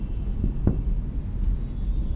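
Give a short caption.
Marker pen writing on a whiteboard: faint scratching strokes with a few light taps of the tip.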